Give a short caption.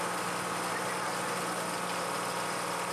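A boat's engine running steadily at a constant speed, an even drone with no change in pitch.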